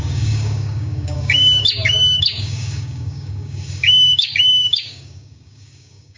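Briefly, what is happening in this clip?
Ashy tailorbird singing.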